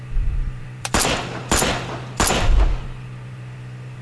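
Three pistol shots, spaced a little over half a second apart, each a sharp crack with a short ringing tail.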